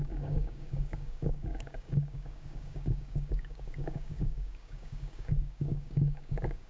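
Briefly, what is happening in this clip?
Muffled underwater noise through a camera housing: a scuba diver's regulator breathing and exhaled bubbles, swelling and fading in long cycles with small crackles through it.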